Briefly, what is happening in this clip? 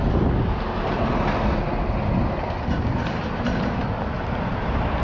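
Road traffic.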